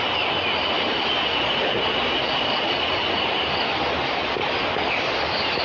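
Steady outdoor ambience in a bamboo forest: an even hiss with a thin, steady high-pitched whine that stops about four seconds in, and a few faint clicks near the end.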